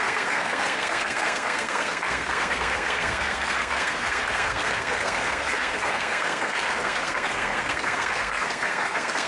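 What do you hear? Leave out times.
Audience applauding.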